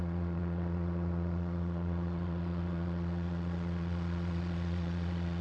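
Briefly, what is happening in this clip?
Liebherr LTM 1500-8.1 mobile crane's six-cylinder diesel superstructure engine running at a steady, unchanging pitch while it powers the hydraulics that luff the lattice jib upward.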